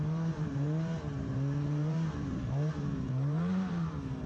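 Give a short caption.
Snowmobile engine revving hard through deep powder.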